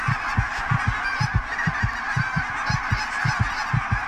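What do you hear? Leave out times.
A large flock of geese calling all at once.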